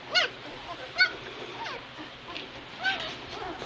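Two-week-old White Shepherd puppies squealing and whining: about five short, high-pitched cries that rise and fall in pitch, the loudest about a second in.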